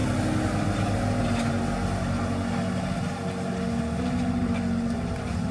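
Tractor engine running steadily under load as it pulls a disc plough through dry soil.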